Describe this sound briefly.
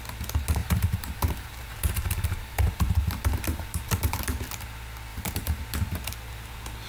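Typing on a computer keyboard.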